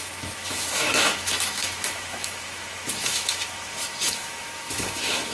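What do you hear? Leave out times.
Kami origami paper rustling and crinkling as fingers fold and crease it: scattered small clicks and rubs.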